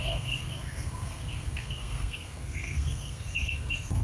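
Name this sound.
bird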